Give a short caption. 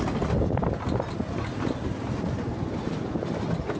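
Miniature train cars rolling along a small-gauge track: a steady low rumble with irregular clicks and knocks from the wheels on the rails.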